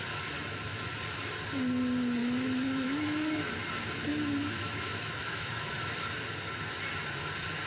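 A person humming, holding one low note for about two seconds that rises near its end, then a short second note, over a steady hiss.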